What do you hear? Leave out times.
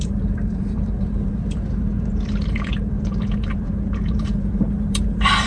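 Someone sipping and swallowing grape soda, with small wet clicks.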